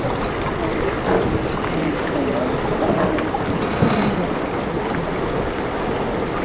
freixo de Numao, Douro river, metallic river dock
metallic dock, river, boats, birds, water, children